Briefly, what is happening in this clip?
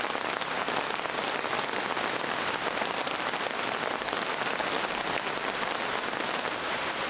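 Heavy rain falling steadily, a dense even patter of many drops.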